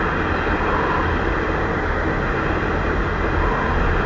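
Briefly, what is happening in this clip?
Steady background noise, strongest in the low end, with a few light clicks late on as the blue handheld sewing machine is handled.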